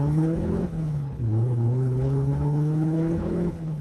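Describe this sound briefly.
Car engine accelerating hard through the gears.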